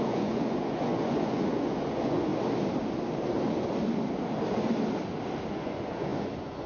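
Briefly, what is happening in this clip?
Keio 7000 series commuter train running through a station platform without stopping.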